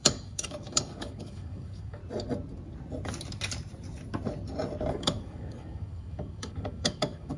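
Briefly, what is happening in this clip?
Irregular light clicks and taps of a Phillips screwdriver and small metal fittings being worked by hand, over a faint steady low hum.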